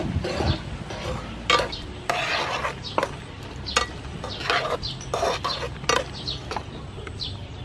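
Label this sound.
tongs and pan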